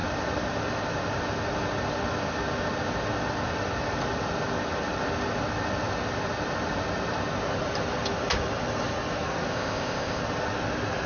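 Steady engine and airflow noise in a Boeing 737 Classic full flight simulator cockpit during the climb after flap retraction, with one sharp click about two-thirds of the way through.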